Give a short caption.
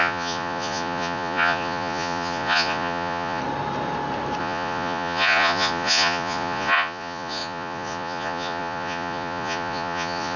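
Chopsticks clicking now and then against ceramic bowls and plates during a quiet meal.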